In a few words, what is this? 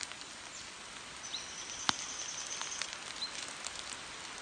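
bird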